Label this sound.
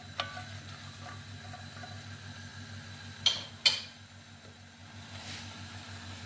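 pot stirring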